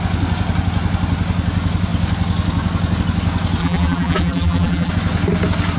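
A small engine running at a steady idle, pulsing about ten times a second, with a sharp click about four seconds in.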